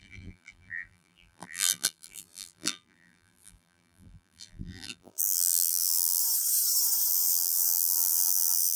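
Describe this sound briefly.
A few light clicks and knocks as the steel meat cleaver is handled.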